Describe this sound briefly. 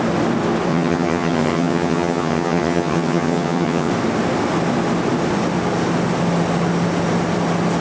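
Fruit-processing plant machinery running: electric motors and pumps make a loud, steady mechanical rush.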